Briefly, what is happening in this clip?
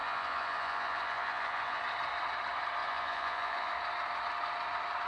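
HO-scale model coal train running on the track: a steady rolling rattle as the cars pass.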